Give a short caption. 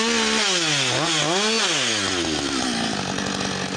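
Husqvarna 560 XP two-stroke chainsaw running steadily at low speed.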